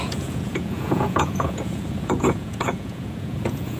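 A few sharp knocks and clicks from a small wooden fishing boat's loose deck boards and hull rocking on the swell, over a steady low rumble of wind and water.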